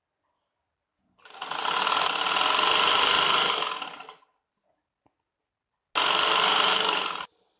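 Domestic sewing machine stitching through cloth in two runs. The first is about three seconds long, building up and then slowing to a stop. The second is a short burst of just over a second near the end, starting and stopping abruptly.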